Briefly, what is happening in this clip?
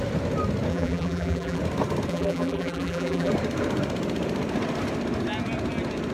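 A passenger vehicle running steadily.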